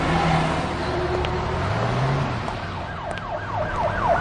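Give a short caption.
A steady noisy background with faint low tones.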